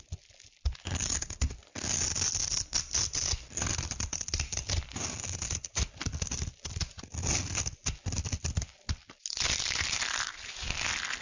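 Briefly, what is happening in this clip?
Snap-off knife blade shaving thin curls off a block of black soap in repeated crisp scraping strokes.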